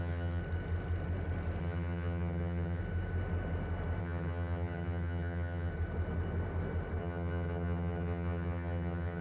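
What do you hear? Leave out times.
Diesel-electric locomotives idling: a steady low engine drone with a fast, even throb and a thin steady whine above it.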